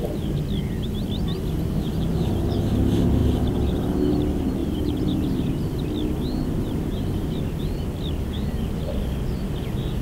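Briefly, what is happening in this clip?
Birds singing over a faint, steady low rumble from a distant, approaching three-cylinder Peppercorn A1 Pacific steam locomotive, 60163 Tornado, working hard uphill with a 13-coach train.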